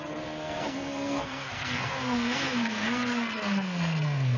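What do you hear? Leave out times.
Rally car engine at stage pace.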